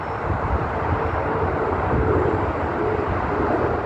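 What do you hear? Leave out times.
Wind buffeting the microphone over the faint, wavering drone of an electric RC model plane, a Durafly T-28 Trojan, flying at a distance.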